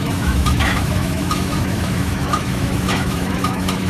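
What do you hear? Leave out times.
Food sizzling as it is stir-fried in a wok over a gas burner, with a metal spatula and ladle scraping and clanking against the wok now and then. A steady low hum runs underneath.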